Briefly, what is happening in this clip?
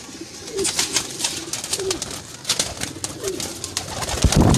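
Domestic pigeons cooing over and over, with clattering wing flaps as birds flutter about the aviary.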